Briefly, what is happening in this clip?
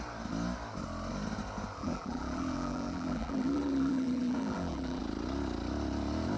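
Enduro dirt bike engine revving up and down under load on a climb.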